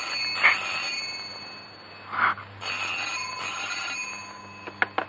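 Landline telephone ringing: two rings, each a second or two long, with a short pause between them.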